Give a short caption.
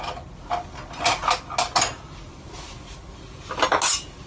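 Kitchen dishes and utensils being handled: intermittent clinks, knocks and rattles of bowls, spoon and containers in about ten short bursts, a few of them sharp clinks.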